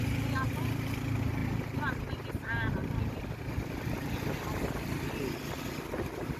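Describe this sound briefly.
Engine and road noise of a moving tuk-tuk, with wind on the microphone.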